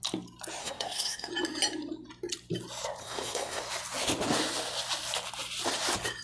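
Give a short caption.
Metal spoon and fork clinking and scraping against a ceramic bowl while eating noodles.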